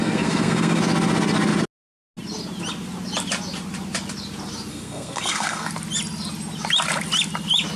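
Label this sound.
duckling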